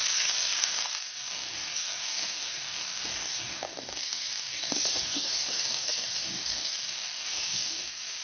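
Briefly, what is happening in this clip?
Stone pestle pounding and grinding chilies, shallots and garlic in a stone mortar.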